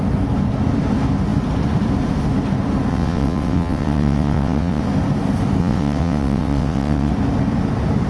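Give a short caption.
Steady low rumble of a DB class 633 PESA Link diesel multiple unit travelling along the line, heard from inside the passenger compartment.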